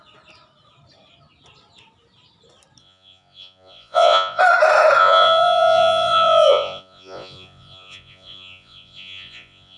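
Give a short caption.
Male green junglefowl crowing to call out rivals.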